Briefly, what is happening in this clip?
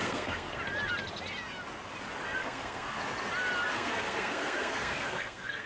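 Sea waves washing on a shore.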